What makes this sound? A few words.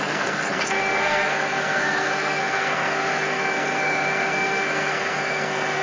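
tractor engine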